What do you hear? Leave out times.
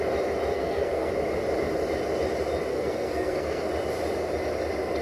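Siemens Desiro VT642 diesel railcar's engine running with a steady drone as the train pulls away.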